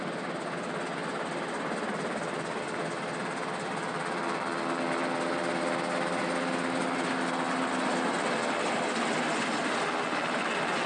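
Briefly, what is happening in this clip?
Sikorsky UH-60 Black Hawk helicopter with its rotors and twin turboshaft engines running as it comes in, hovers low and touches down, growing steadily louder.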